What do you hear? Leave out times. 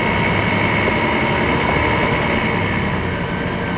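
Detroit Diesel Series 60 diesel engine of an MCI D4000 coach, heard from inside the cabin.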